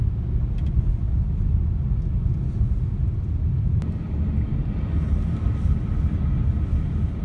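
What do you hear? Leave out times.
Steady low rumble of a car driving on a snow-covered highway, heard from inside the cabin.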